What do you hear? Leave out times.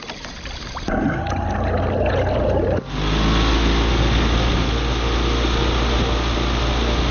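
Honda outboard motor driving a small boat at speed, a loud steady engine drone under the rush of the wake and wind.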